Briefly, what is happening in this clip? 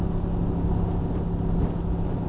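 Ducati Monster 620's air-cooled V-twin running steadily at cruising speed, with wind noise on the microphone.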